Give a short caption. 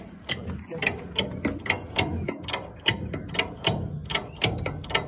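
Metal lifting jack being worked under a tractor trolley to raise it.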